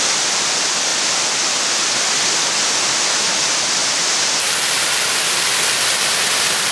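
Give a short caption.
Steady rushing of a tall twin waterfall in flood pouring into its plunge pool.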